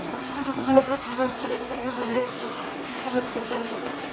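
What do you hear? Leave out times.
A flying insect buzzing, its pitch wavering up and down as it moves about.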